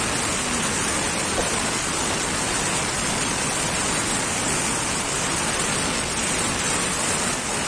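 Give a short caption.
Heavy, steady wind rush buffeting the microphone of a motorcycle cruising at highway speed, about 100 to 125 km/h. The bike's engine note sits faintly beneath it.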